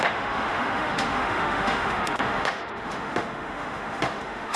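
Outdoor street noise, a steady rush of passing traffic that fades away about halfway through, with a run of sharp, uneven knocks roughly once a second.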